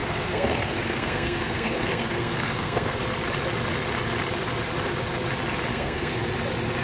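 Rice simmering in a pan of water on a gas stove, over a steady machine-like hum.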